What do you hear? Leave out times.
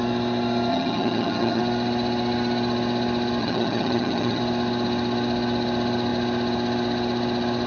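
Electric potter's wheel running at a steady speed, a constant low hum with no change in pitch.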